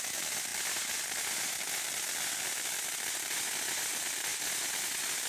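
Ground fountain firework spraying sparks: a loud, steady hiss.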